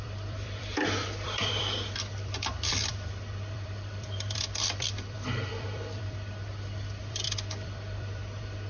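Metal hand tools clicking and knocking against the timing belt tensioner pulley and camshaft sprocket of a VW 2.0 TDI engine while the timing belt is fitted. One sharp click comes about a second in and another half a second later, then scattered lighter clicks and rattles, over a steady low hum.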